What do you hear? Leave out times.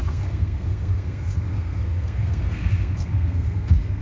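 Hyundai i10 Sportz heard from inside the cabin during a running test of its newly fitted CNG kit: a steady low engine and road rumble, with a few short clicks or rattles along the way.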